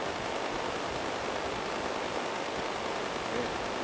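A steady, even hiss, with no distinct events.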